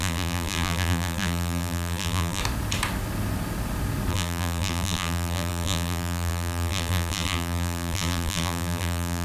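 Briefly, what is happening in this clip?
Computer keyboard being typed on: slow, uneven keystroke clicks, a few at a time with pauses between, over a steady low hum.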